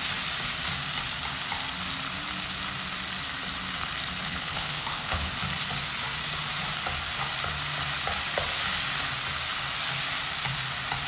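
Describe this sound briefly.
Onion slices and diced tomato sizzling in oil in a nonstick wok, stirred with chopsticks that click against the pan a few times.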